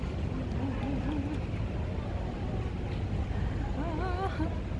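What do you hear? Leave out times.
Steady low outdoor rumble of traffic and background noise, with faint voices of people nearby rising now and then.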